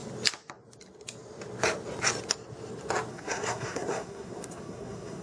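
Several short scrapes and rubs as minced onion is swept up off a plastic cutting board and packed into a plastic measuring spoon with the fingers, over a faint steady hum.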